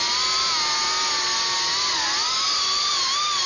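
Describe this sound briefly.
FPV quadcopter's brushless motors whining.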